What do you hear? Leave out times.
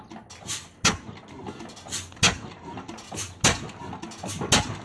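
Old Ruston & Hornsby-type single-cylinder diesel engine cold-starting.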